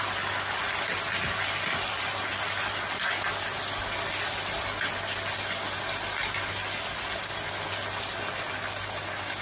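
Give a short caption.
Salmon fillets in sweet chilli sauce sizzling steadily in a pan as the sauce cooks down. A metal spoon clicks against the pan now and then as the sauce is spooned over the fish.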